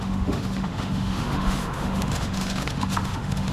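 Paper burger wrapper crinkling and rustling as it is opened, over a steady low mechanical hum and rumble that pulses evenly.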